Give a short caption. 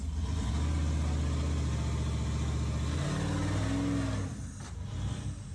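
Rock-crawler buggy's engine revving hard as it climbs a rock ledge under load.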